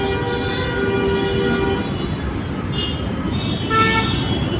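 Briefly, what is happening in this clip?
Busy road traffic.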